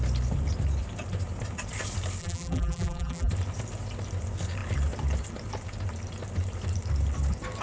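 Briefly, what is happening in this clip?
Zucchini and eggplant slices sizzling steadily as they shallow-fry in hot oil in a pan, with a few clicks of metal tongs against the pan as the slices are turned.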